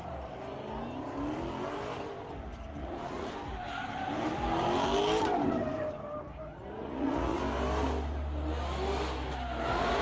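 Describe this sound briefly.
Car engine revving up and down over and over.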